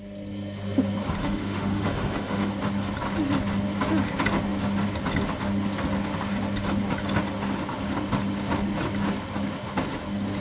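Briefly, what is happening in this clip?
Arcelik 7103 Y front-loading washing machine turning its drum during a wash: a steady motor hum with wet laundry tumbling and knocking inside.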